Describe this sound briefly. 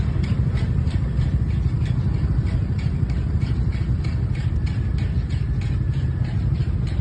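Steady low rumble with a fast, light rattling of clicks: a road bridge shaking in an earthquake, with scooters idling in the stopped traffic.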